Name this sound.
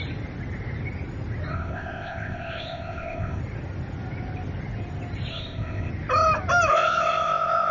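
rooster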